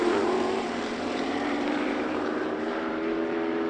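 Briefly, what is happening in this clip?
Can-Am racing cars' engines, largely big Chevrolet V8s, accelerating hard: the pitch climbs and drops at each upshift, again and again as the cars go by.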